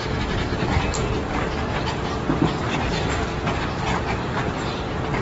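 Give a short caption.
A dog panting softly, with a few faint scuffs and taps.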